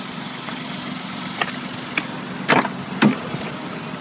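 Peugeot 107's 1.0-litre three-cylinder engine idling with a steady low hum. A few light clicks and knocks come over it; the loudest is a sharp knock about three quarters of the way in.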